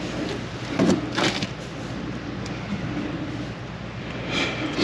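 Two sharp knocks about a second in, then a scraping swell that ends in a louder knock near the end: a pry tool being worked and repositioned between the brake caliper and pad to press the caliper piston back.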